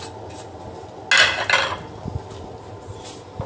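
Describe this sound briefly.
Batter being stirred in a ceramic mixing bowl: scattered clinks and scrapes of a utensil against the bowl, with a handful of louder clatters spread through the stirring.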